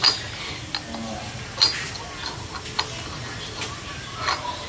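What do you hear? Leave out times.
Sparse light metallic clicks and taps from steel lathe-spindle parts being handled as a slotted lock nut is set on the spindle's threaded end.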